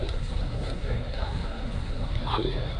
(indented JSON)
{
  "title": "南寮漁港, Lüdao Township - Visitors Pier",
  "date": "2014-10-31 13:59:00",
  "description": "Visitors Pier\nBinaural recordings\nSony PCM D100+ Soundman OKM II",
  "latitude": "22.66",
  "longitude": "121.47",
  "altitude": "7",
  "timezone": "Asia/Taipei"
}